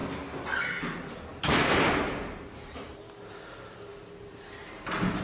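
A loud thump about one and a half seconds in that dies away over about a second, with softer knocks before and after it.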